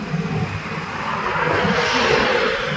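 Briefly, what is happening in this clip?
Motor vehicles passing on the road.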